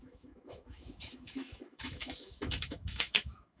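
Clear sellotape being worked off a cardboard TV carton by hand: low scratching, then a few short, loud ripping noises about two seconds in.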